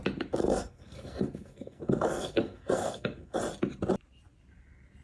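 Hand carving chisel paring chips from a block of hard Japanese zelkova (keyaki) wood, pushed by hand: a quick series of scraping, crunching cuts with sharp clicks, about two a second, stopping about four seconds in.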